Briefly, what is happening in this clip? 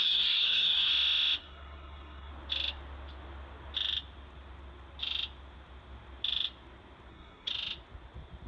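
Fuel injectors of a 7.3 Powerstroke diesel buzzing during a key-on, engine-off injector electrical self-test (buzz test).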